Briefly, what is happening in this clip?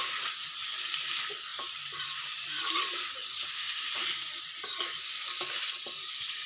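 Pork pieces sizzling in a steel wok while a metal spoon scrapes and clinks against the pan as they are stirred.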